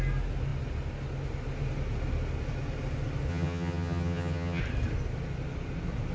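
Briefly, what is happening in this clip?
Double-decker bus heard from the upper deck while driving: a steady low engine and road rumble, with faint voices in the background.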